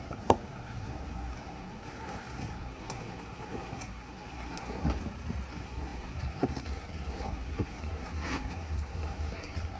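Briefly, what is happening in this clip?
Off-road vehicle's engine running as it drives over a rough track.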